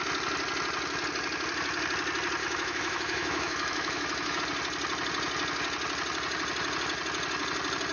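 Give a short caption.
Comet Type 5 HP single-cylinder diesel pumpset engine running steadily at an even speed, its rapid firing beats unchanged throughout.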